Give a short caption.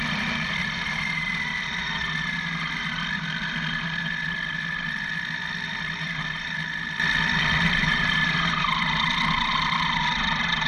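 Motorcycle engine running as the bike rides a rough, rocky dirt track, the revs rising and falling with the throttle.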